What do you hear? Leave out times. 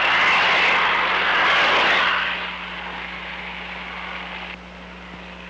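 Skateboard wheels rolling fast over pavement: a rushing roar that builds and swells into several loud pass-bys.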